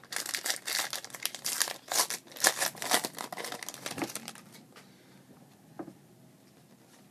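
Foil wrapper of a 2013 Topps Tribute trading card pack crinkling as it is torn open and the cards are pulled out. The crackling runs for about four seconds, then dies down to a couple of light ticks.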